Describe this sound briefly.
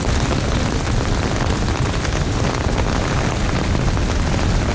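Heavy rain falling on an umbrella: a steady, dense patter of many drops.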